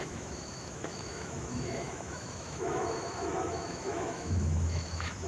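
Crickets chirping faintly, a high-pitched chirp repeating about twice a second.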